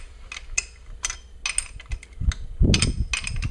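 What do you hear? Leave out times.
Irregular sharp metallic clicks and taps of hand tools working on the engine's bottom end.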